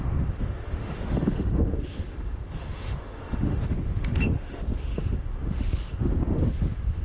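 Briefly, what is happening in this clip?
Gusty wind buffeting the microphone, a loud low rumble that swells and dips, over the wash of sea water around the kayak. A few short knocks cut through it.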